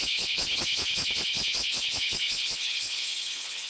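Cicada singing close by: a loud, high-pitched buzz pulsing about eight times a second, which fades over the last second and stops near the end.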